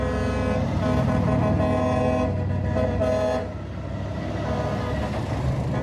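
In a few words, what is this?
air horn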